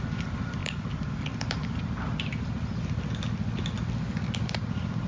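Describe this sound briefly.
Cat chewing dry kibble, with sharp, irregular crunches over a steady low hum.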